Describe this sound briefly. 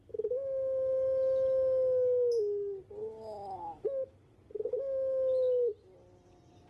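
Puter pelung, a Javanese long-calling barbary dove (Streptopelia risoria), cooing over and over.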